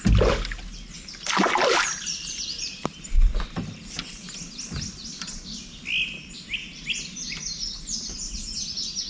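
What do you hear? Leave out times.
Birds chirping and calling in a dense, continuous chorus of short high chirps.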